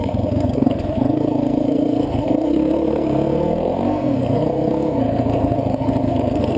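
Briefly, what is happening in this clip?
Honda CRF450X's single-cylinder four-stroke engine pulling along a dirt trail, its pitch rising and falling as the throttle is worked on and off.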